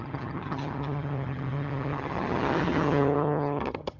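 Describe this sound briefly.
Ford Focus RS Mk3 with a Scorpion cat-back exhaust, its turbocharged four-cylinder revving harder and harder under acceleration. Sharp pops and bangs crack from the exhaust on lift-off.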